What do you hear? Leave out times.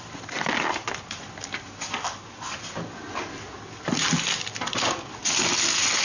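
Fireworks packets being handled and crinkling in a cardboard box.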